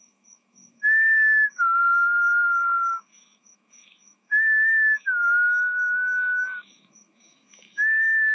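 A loud, clear two-note whistle: a short higher note stepping down to a longer, lower held note, repeated three times about three and a half seconds apart. Under it runs a faint, high insect chirp about three times a second.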